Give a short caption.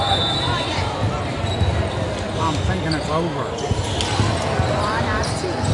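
Basketball bouncing on a hardwood court, with repeated low thumps through the stoppage, under indistinct chatter from players and spectators.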